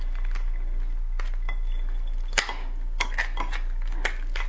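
Shell of a raw swimming crab being pried apart by hand: a series of sharp clicks and cracks, the loudest about two and a half seconds in, with a quick run of them near the end.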